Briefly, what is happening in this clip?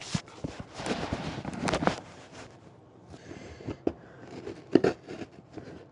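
Scissors blade stabbing into and scraping along packing tape on a cardboard mailing box.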